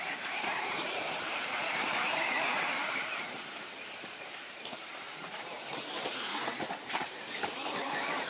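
Several 1/10-scale electric four-wheel-drive off-road RC buggies racing on dirt: high electric motor and drivetrain whines rising and falling as they accelerate and brake, over a steady hiss, with a few sharp clicks about six and a half seconds in.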